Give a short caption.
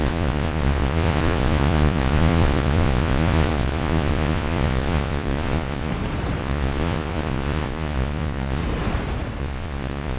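A video's soundtrack played over the room's loudspeakers.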